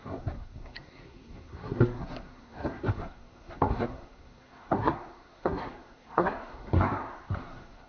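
Footsteps on bare wooden boards, a heavy step about every second.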